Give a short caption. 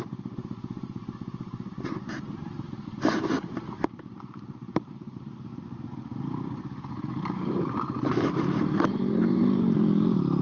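Pit bike engines running on a dirt trail.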